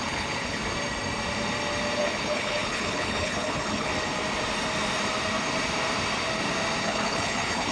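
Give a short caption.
Eurostar Class 374 (e320) electric high-speed train running slowly past at a steady level.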